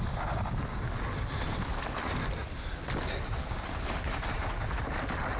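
Downhill mountain bike running fast over a dusty dirt trail: a steady roar of tyres and wind buffeting the microphone, with the bike rattling and a few sharp knocks over bumps.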